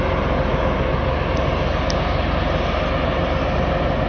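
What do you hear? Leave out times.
Cargo ship's engines and machinery giving a steady low drone with a constant hum.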